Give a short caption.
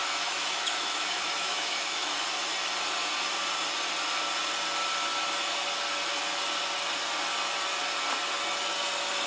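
Roomba robot vacuum running with a steady whir and a few held humming tones.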